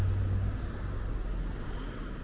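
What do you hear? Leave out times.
Road traffic on a city street: a steady rumble of cars driving past.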